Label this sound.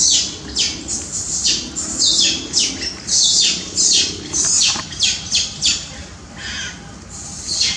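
monkey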